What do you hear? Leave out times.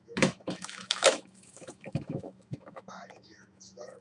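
Hands handling trading-card packs and boxes on a table: a scattered run of crinkles, rustles and light taps from foil pack wrappers, cardboard and shrink wrap.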